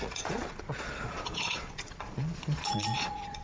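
Small clicks and clatter of tableware at a meal. About two and a half seconds in come two quick sharp clinks, and a single clear ringing tone hangs for about a second before fading.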